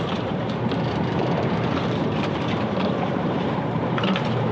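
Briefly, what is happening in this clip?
Fishing boat's engine running with a steady low drone, under wind and sea noise.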